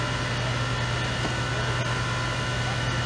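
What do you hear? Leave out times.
Hydraulic rescue-tool power unit running steadily with a constant engine drone while the spreaders and cutters work on a crashed minivan's door, with a few sharp cracks of metal and glass giving way.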